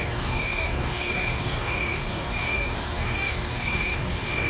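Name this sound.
beep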